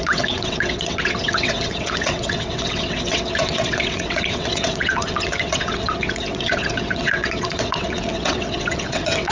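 Wire whisk beating milk, egg and vanilla in a glass bowl: rapid, irregular clicks and taps of the wires against the glass with liquid sloshing, stopping suddenly about a second before the end.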